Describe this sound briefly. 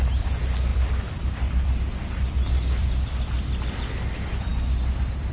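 Outdoor background noise: a steady low rumble with faint, high bird calls now and then.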